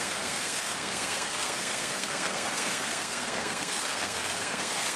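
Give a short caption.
Wind buffeting the microphone and water rushing past a motorboat under way, cut into several short stretches.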